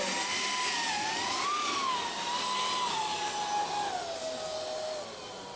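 Electric ducted fans of a model A-10 jet flying past, a high whine that wavers up and down and then slowly falls in pitch and fades as the plane draws away.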